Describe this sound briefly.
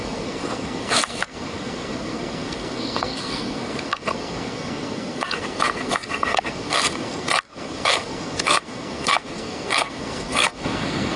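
Kitchen knife chopping an onion on a cutting board.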